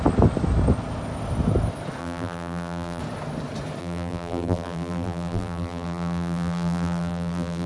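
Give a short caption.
Freightliner Cascadia semi tractor's diesel engine pulling an empty aluminium flatbed trailer away across gravel.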